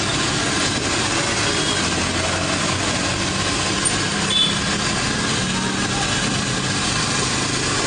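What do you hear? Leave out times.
A motor vehicle engine idling with a low steady hum, over street traffic, while battered stuffed tofu (gehu) deep-fries in a large wok of bubbling oil with a steady hiss.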